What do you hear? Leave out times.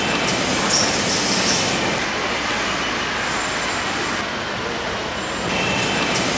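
Busy road traffic: a steady din of engines and tyres.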